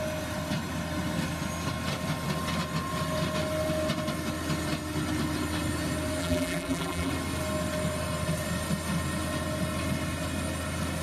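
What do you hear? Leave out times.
ROPA Tiger 4 sugar beet harvester running while lifting beets: a steady engine drone with the rattle of its lifting and cleaning gear and a wavering whine.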